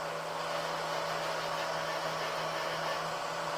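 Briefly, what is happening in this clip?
Small electric angle grinder running steadily with its disc against a metal brake caliper bracket, grinding down the underside of the bracket.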